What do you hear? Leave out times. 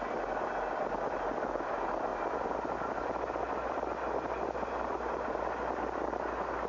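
Freight train of tank cars rolling past, a steady noise of wheels on rail with no distinct clicks, over a low hum.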